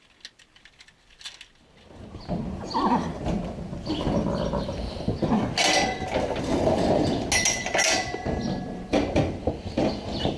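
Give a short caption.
Feed-bin lids and a scoop clicking and scraping faintly as grain is measured into a feed pan.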